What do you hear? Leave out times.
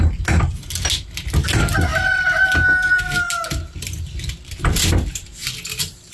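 Small screwdriver prying cut copper winding pieces out of a dryer stator: scattered metal clicks, taps and clinks.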